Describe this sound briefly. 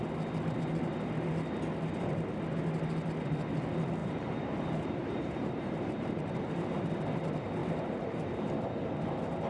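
Interior running noise of a JR West Kobe Line Special Rapid electric train in motion: a steady rumble of wheels on rail with a low hum underneath.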